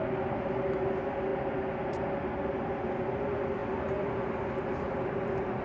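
Strong sandstorm wind rushing against a high-rise window, with a steady low whistling tone running through it.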